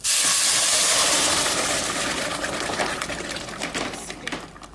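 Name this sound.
sizzling sauce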